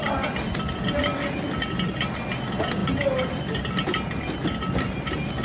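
Flow-wrap packaging machine running steadily as it wraps bars in printed film, a continuous mechanical clatter with repeated sharp clicks.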